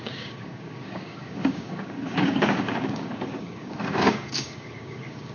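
A metal tow chain rattling and clinking in several short bursts as it is handled. The loudest is a sharp clink about three-quarters of the way through. Birds chirp faintly in the background.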